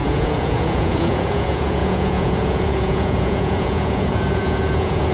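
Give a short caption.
Bandit Model 250 wood chipper running steadily.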